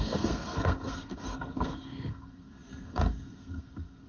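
Cardboard packaging being handled as the box lid is lifted: soft rubbing and sliding of card, with a sharp tap about a second in and a louder knock a little after three seconds.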